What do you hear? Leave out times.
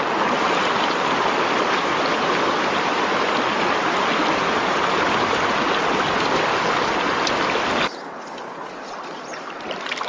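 Shallow rocky stream rushing loudly over a riffle in a steady wash.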